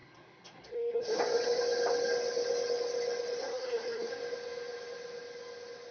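Electric stand mixer switched on about half a second in and running steadily on cake batter, a whirring hiss over a steady motor tone that slowly fades.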